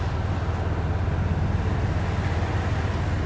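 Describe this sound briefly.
Golf cart driving steadily, its motor and tyres making a continuous low rumble.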